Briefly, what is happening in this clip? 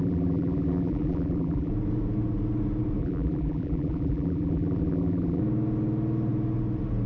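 El Camino's carbureted engine running while driving.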